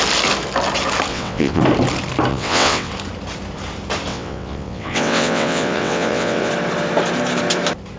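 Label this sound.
plastic bag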